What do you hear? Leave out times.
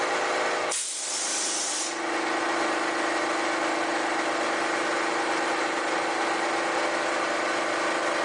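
Pullmax reciprocating sheet-metal machine running, its upper joggling die stroking rapidly as a strip of 14-gauge cold-rolled steel is fed through to press in an offset.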